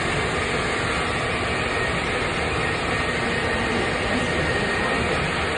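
Hooded salon hair dryer running with a steady rushing blow of air and a faint high whine.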